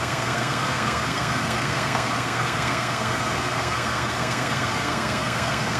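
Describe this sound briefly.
Samsung front-loading washing machine running on its permanent press cycle: a steady motor hum as the drum turns the wet load.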